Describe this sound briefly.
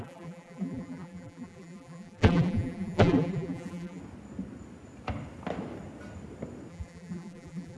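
Aerial firework shells bursting in the sky.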